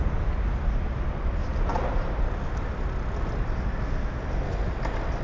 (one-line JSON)
{"title": "Zoobrücke, Deutz, Cologne, Germany - skaters, BMX biker, traffic drone", "date": "2016-08-30 20:15:00", "description": "Köln Deutz, under the bridge (Zoobrücke), listening to skaters, bikers and deep drone of the traffic above\n(Sony PCM D50, Primo EM172)", "latitude": "50.95", "longitude": "6.98", "altitude": "39", "timezone": "Europe/Berlin"}